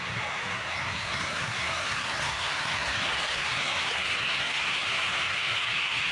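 Model HST train running on model railway track: a steady whirring rattle of wheels and motor that grows louder from about two seconds in as the train passes close, loudest around five to six seconds in, over a low hum.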